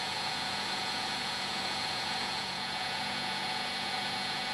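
Metal lathe running at a steady speed while a carbide insert tool turns a shoulder on a small steel pin, giving an even hum and hiss.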